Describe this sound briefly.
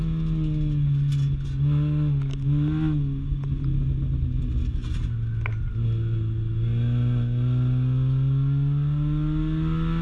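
Mini Cooper engine driven hard on a race track, its pitch climbing under acceleration and sinking as it slows, with two sudden drops at gear changes, over steady road and wind noise.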